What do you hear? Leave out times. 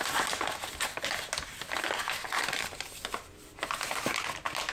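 Kraft paper crinkling and rustling in irregular bursts as it is folded and smoothed by hand around a parcel.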